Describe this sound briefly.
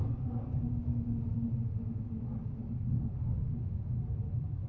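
Berlin S-Bahn class 485 electric train heard from inside the car, running and slowing to a stop: a steady rumble with a whine that slowly falls in pitch.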